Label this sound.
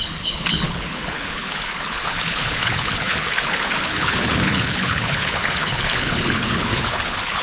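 stream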